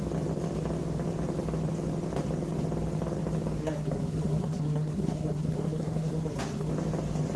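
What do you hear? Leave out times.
1966 Ford F100's engine running through new headers and side-exit exhaust pipes, heard at the pipe outlet.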